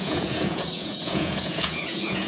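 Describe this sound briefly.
Hand milking a cow.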